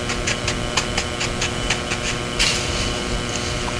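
Hot frying oil crackling in a pan, with sharp irregular pops several times a second and a brief soft rustle about two and a half seconds in.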